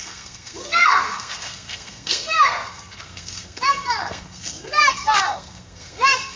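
A young girl's high-pitched voice: a series of short wordless calls or squeals, each rising and falling in pitch, coming about every second.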